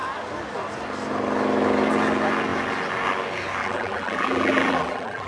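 Aerobatic propeller plane's engine droning steadily overhead, dropping away abruptly about four and a half seconds in, with voices in the background.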